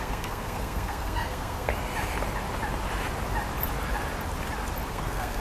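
Waterfowl calling in scattered short notes over a steady low rumble.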